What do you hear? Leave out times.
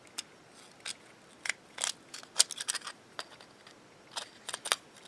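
Small plastic clicks and taps of a keychain garage-door remote's case and circuit board being handled and pressed back together: irregular single clicks, with a few quick clusters.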